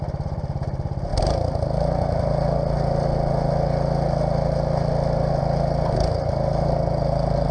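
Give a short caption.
Petrol snowblower engine running steadily under load while the machine chews and throws snow.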